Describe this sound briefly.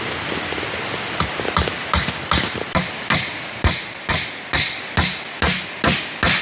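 Hammering on wooden poles.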